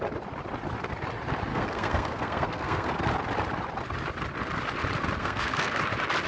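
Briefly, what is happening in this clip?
Passenger train running along the track.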